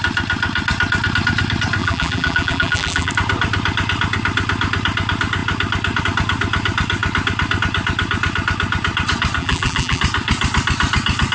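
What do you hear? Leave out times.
Walking tractor's single-cylinder diesel engine chugging with steady, evenly spaced firing beats.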